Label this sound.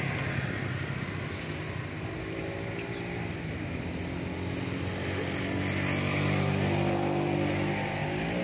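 engine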